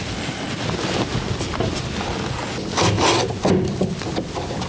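One-handed bar clamp being worked tight on a wooden stair tread, with low handling and rubbing noise, then a cluster of sharp clicks and knocks about three seconds in as the clamp bites and the tread is pulled down onto the stair.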